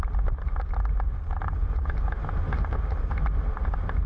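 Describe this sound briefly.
Mountain bike descending a dirt and gravel trail, heard from a camera mounted on the bike. There is a loud low wind rumble on the microphone, tyres rolling over dirt and stones, and constant rattles and knocks from the bike over bumps.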